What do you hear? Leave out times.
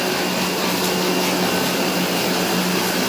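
A steady low hum with an even hiss behind it, and a few faint clicks.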